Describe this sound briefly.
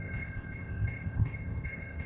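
A railroad grade-crossing warning bell dings rapidly and steadily over the low rumble of an approaching freight train.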